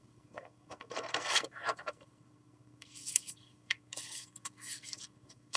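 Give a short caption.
Trading cards handled by hand: short scattered scrapes and rustles of card stock sliding against card stock, with a few sharp clicks.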